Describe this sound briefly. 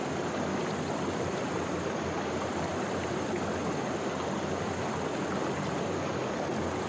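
Steady rushing of a flowing stream, with a thin, high, steady insect drone held over it.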